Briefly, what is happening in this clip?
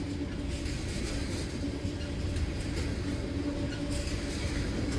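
Freight train of tank cars rolling past at close range: a steady rumble of steel wheels on rail with a constant hum, and scattered clicks as wheels cross rail joints.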